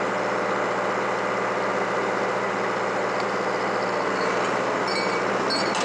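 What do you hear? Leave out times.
An engine idling steadily, a constant mechanical hum.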